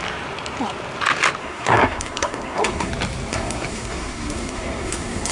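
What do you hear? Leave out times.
A wood fire under a camp cooking pot: a few sharp knocks and crackles.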